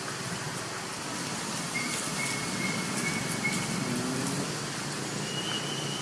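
Outdoor woodland ambience: a faint steady hiss and low hum, with a thin high whistling note repeated several times in the middle and another held high note near the end.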